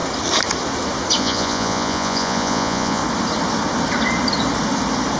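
Soft-shelled turtle snorting air out through its nose: a short sharp puff about half a second in, with a fainter one just after, over a steady hiss.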